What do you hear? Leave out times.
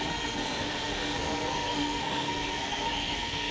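CSR electric multiple unit pulling into the station alongside the platform.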